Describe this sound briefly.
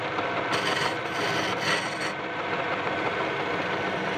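Wood lathe running steadily while a flat hand-held turning tool scrapes against the spinning wooden spindle, smoothing its turned profile.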